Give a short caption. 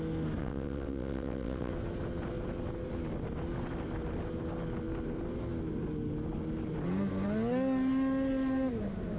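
Two-stroke mountain snowmobile engine running under throttle while riding, its pitch wavering with the throttle.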